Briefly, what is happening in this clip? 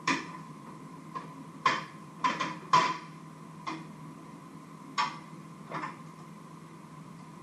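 Plates and cutlery clinking and clattering in a steel kitchen sink during hand dishwashing: a dozen or so separate sharp clinks, spread unevenly.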